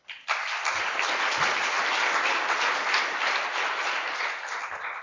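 Audience applauding, the clapping starting about half a second in and dying away near the end.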